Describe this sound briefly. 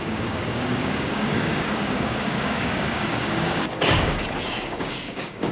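Steady rushing noise.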